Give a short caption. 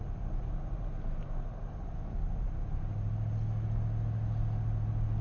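A car driving along a road.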